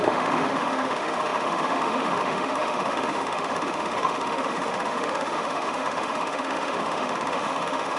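Running film projector: a steady, fast mechanical clatter from its film-advance mechanism, even in level throughout.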